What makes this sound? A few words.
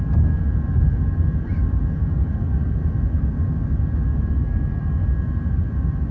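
jet engine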